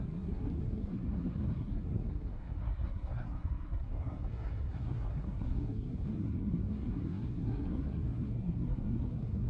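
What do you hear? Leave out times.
Airflow during a paraglider flight buffeting the microphone of a pole-mounted action camera.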